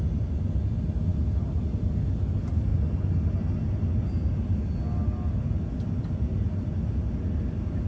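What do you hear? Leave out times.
Cabin noise inside an Airbus A380 on final approach: a steady low rumble of the engines and the air rushing past the fuselage.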